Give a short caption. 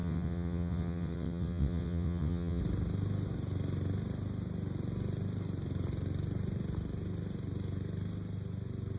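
Walk-behind lawn mower running steadily while cutting grass, growing gradually fainter as it is pushed away.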